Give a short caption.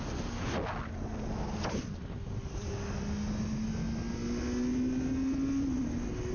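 Motorcycle engine and wind noise heard from the rider's onboard camera.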